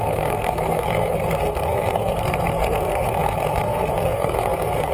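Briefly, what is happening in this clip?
Steady rush of wind over the microphone of a camera mounted on a road bicycle moving at about 20 to 30 mph.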